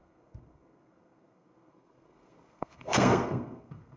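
A driver striking a golf ball off a tee: one sharp, loud crack about three seconds in that rings out briefly in the small hitting bay, preceded by a faint tick.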